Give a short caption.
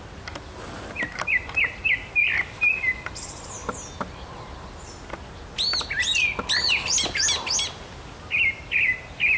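Brown-eared bulbul calling.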